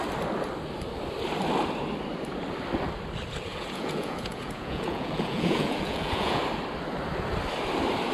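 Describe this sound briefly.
Small surf breaking and washing up the sand in uneven swells, with wind rumbling on the microphone.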